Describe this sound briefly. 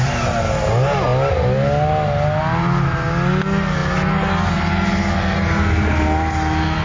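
Ram 2500 Power Wagon's 6.4-litre HEMI V8 revving up and down, its pitch rising, falling and wavering.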